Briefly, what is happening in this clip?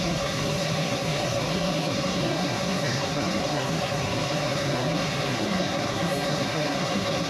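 Steady fan whir with a constant hum tone from a Ninja air fryer running on power from an FFpower BP2000 portable power station, which is delivering about 1,500 W.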